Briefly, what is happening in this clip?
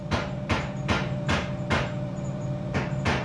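MIG welder laying tack welds in short runs of rapid crackling and spitting. Three hissing blasts of compressed air from a hand-held blow gun come between the runs, and a steady hum sits underneath throughout.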